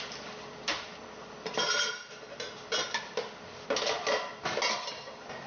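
Stainless steel milk pitchers and other cafe gear clinking and knocking as they are packed into a plastic milk crate, a run of sharp metallic clatters.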